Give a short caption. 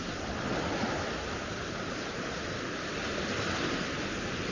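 Sea waves breaking and washing up a beach.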